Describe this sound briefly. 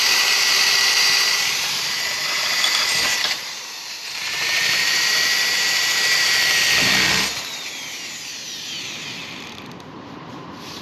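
Electric drill spinning an abrasive flap wheel against a rusty steel wrench, grinding off the rust. A steady high whine with grinding hiss, dropping briefly a few times as the load changes.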